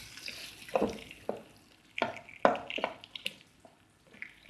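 Hot oil tempering hissing on coconut chutney, dying away within the first half-second. Then a spoon stirring the chutney in a steel bowl: a string of short, wet squelches and scrapes, about one or two a second.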